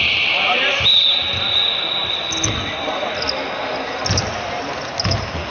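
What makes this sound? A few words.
buzzer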